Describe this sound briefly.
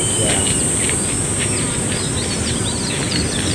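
Outdoor ambience: a steady high insect drone with small birds chirping over it.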